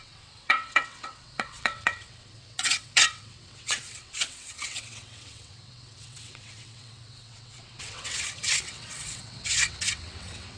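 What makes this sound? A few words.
clinking objects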